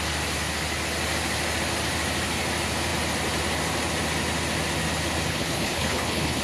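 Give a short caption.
Band sawmill machinery running steadily: a constant low hum under an even hiss, with no cutting strokes or knocks standing out.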